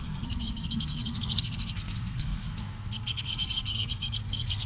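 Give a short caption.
A flock of small songbirds chirping and twittering, many short calls overlapping, over a steady low rumble.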